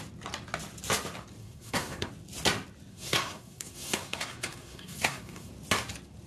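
Clear plastic bag crinkling and rustling in irregular crackly bursts as it is handled and items are put into it.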